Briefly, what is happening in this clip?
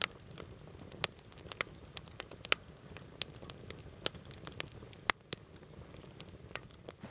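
Firewood burning in an open fire pit, crackling with irregular sharp pops and snaps.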